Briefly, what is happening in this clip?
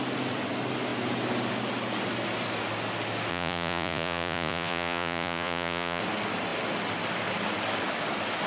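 Small creek rushing over shallow riffles: a steady, even rush of water.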